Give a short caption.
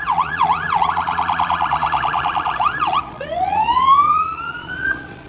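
Fire engine's siren cycling through its tones: a rising and falling wail.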